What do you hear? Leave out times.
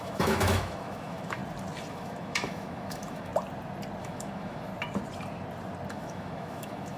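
Wooden spoon knocking and scraping against a stainless steel pot while stirring a thin tomato sauce with onions.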